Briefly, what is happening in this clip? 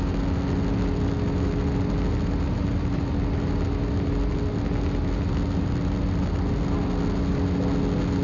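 Airbus A319 cabin noise on approach: steady jet engine drone and rushing air, heard from a window seat over the wing.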